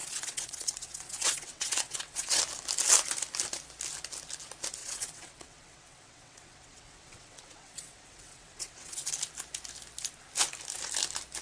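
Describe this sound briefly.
Foil wrappers of 2023 Panini Legacy football card packs crinkling and tearing as they are ripped open by hand, in several bursts with short lulls between.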